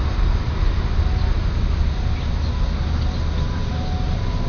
金雞湖伯公, Pingzhen Dist., Taoyuan City - small village park
In the park, birds sound, traffic sound, Athletic field, Small temple, Old man and his little grandson
Pingzhen District, Taoyuan City, Taiwan, 14 August 2017, 18:24